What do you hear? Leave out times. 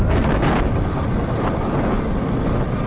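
Wind rushing over the microphone of a motorbike at road speed, with the bike's engine running underneath, its pitch wavering slightly.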